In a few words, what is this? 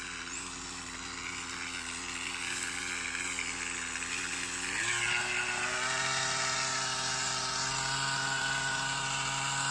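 RC helicopter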